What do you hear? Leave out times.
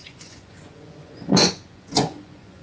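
Clear slime squelching and crackling in irregular small clicks as it is stretched and folded by hand.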